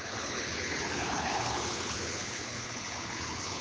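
Road traffic on wet asphalt: a steady hiss of tyres and engine hum that swells about a second in and eases off after the middle, as a car passes.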